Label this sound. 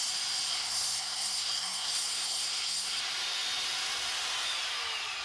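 power tool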